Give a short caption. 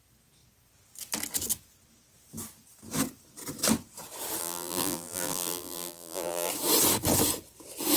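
Cardboard being handled.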